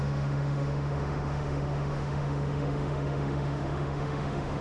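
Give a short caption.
Helicopter flying close by, its rotor and engine running steadily at a constant pitch, with no rise or fall in loudness.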